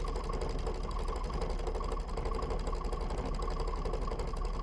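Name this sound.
engine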